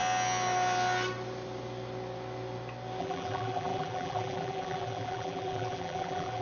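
Jet jointer's cutter head finishing a pass on a board, a loud whine that drops and thins about a second in as the board clears the knives. The jointer motor and dust collector then run on with a steady hum and without cutting.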